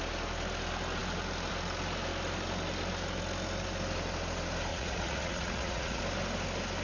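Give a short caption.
Diesel engine of a heavily loaded light truck running steadily under load as it crawls through deep mud.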